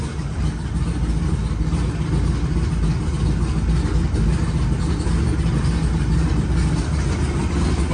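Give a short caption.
551 hp Skip White stroker small-block Chevrolet V8 running steadily at a low, quiet speed, with the clatter of its rockers and pushrods audible.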